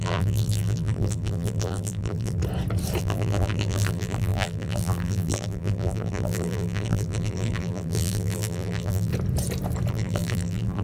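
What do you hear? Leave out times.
Close-miked wet eating sounds of saucy, cheesy noodles: slurping, squishing and chewing, dense with small sticky clicks, and now and then a tap of chopsticks on the bowl or metal tray, over a steady low hum.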